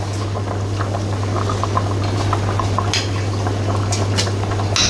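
A pot of tripe in tomato sauce and broth bubbling at the boil, growing slowly louder, with a few sharp clicks near the end.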